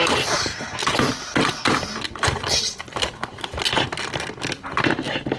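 Hard plastic toy dinosaur figure knocked and tapped against a hard floor: a run of irregular sharp clicks and knocks.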